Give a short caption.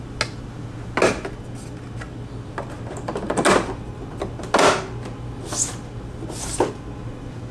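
Handling sounds while unboxing a computer monitor: a handful of separate knocks and clicks from the packaging and parts being handled.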